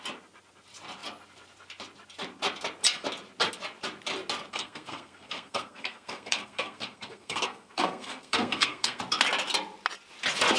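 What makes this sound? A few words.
dog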